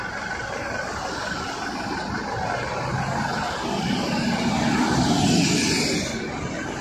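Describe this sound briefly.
Cars and SUVs driving past one after another on a road, with engine and tyre noise.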